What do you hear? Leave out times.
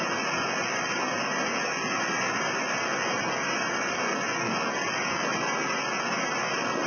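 Belt-driven frame saw and its shafting and drive belts running, powered by an old electric motor.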